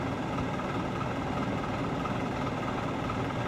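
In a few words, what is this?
machine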